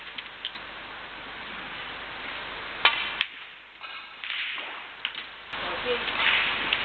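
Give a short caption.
Snooker balls clicking on the table.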